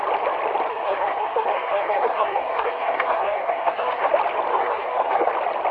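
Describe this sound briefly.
Shallow creek running over stones: a steady rush of flowing water with small irregular splashes.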